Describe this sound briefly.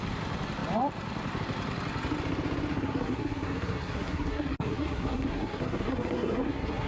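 Go-kart engine running under throttle, heard from the driver's seat.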